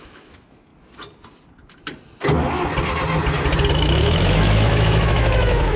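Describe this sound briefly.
John Deere crawler dozer's gasoline engine starting: a brief crank.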